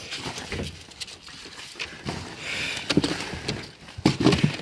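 Vinyl inflatable pool floats being pulled about and crumpled in a plastic storage box: irregular rustling and crinkling with many sharp crackles.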